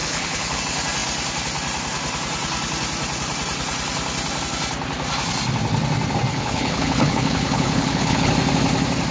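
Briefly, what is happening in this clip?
Homemade band-saw mill running and sawing through a teak log.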